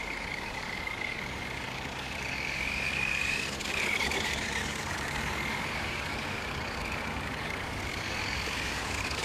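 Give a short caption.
Brushed electric motor of a Helion Dominus 10SC 1/10-scale RC short-course truck whining as it drives, its pitch rising and falling with the throttle.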